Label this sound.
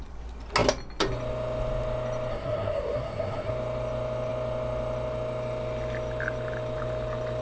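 espresso machine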